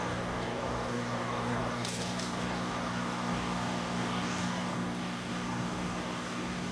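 A steady low mechanical hum under a constant hiss, unchanging throughout, with a brief rattle about one and a half seconds in.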